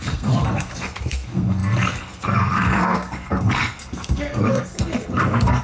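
Staffordshire bull terrier play-growling while wrestling a cat, in a string of short, deep growls.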